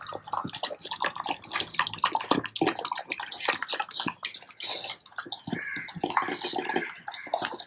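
Dog eating a wet mix of raw meat from a stainless steel bowl: quick, irregular slurping, lapping and chewing sounds.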